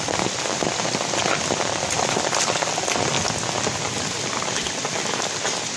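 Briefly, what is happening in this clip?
Light rain pattering.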